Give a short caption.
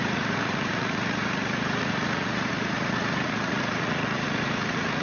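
Harley-Davidson WLC's 45-cubic-inch flathead V-twin exhaust at a steady cruise on the road.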